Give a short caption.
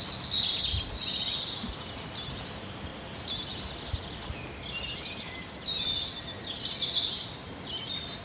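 Evening birdsong: several small birds singing and chirping in short, scattered phrases over steady low background noise.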